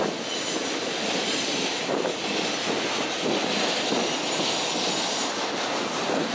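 BNSF intermodal freight train cars rolling past at steady speed: a continuous rumble and rattle of the cars, with wheels clacking over rail joints at irregular intervals. A faint, thin, high wheel squeal comes in near the start.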